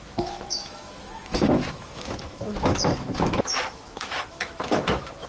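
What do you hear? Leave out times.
Hands kneading and mixing crumbly rice flour dough in a stainless steel bowl: irregular soft thumps and rubbing against the bowl. Several short high bird chirps sound in the background.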